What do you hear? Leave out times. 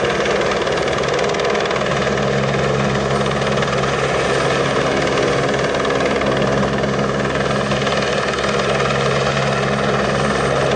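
Helicopter flying overhead with a floodlight mast slung beneath it on a long line, its rotor and turbine running steadily.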